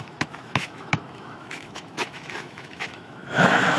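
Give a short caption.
Propane roofing torch heating torch-down roofing membrane, with many sharp, irregular crackles and pops over a low steady hiss.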